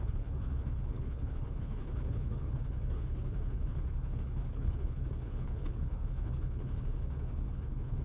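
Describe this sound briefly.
Double-decker bus heard from inside the cabin: a steady low engine and road drone.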